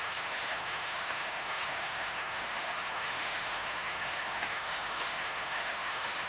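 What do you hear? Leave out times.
Night insects calling in rain.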